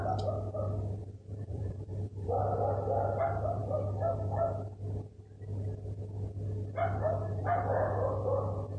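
A dog barking faintly in three bouts of repeated barks: one right at the start, one from about a third of the way in, and one near the end, over a steady low hum.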